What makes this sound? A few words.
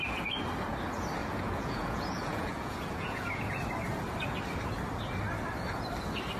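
bird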